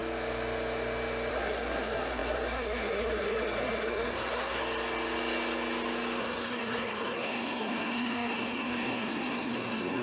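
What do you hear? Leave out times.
CNC wood lathe cutting a spinning wooden spindle in roughing passes, with a shop vacuum running at the cutter for chip collection.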